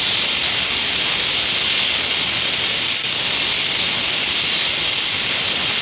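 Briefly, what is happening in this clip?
Oxy-acetylene welding torch flame hissing steadily as it melts a puddle for a vertical weld on steel plate.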